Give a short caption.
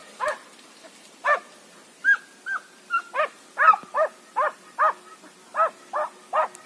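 Hunting hounds baying on a hare's trail.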